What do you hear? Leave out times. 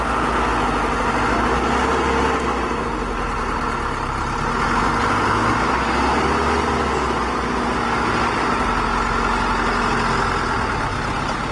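Miniature RC construction models running.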